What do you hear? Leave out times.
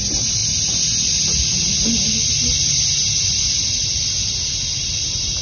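Philippine cicada (kuliglig) calling.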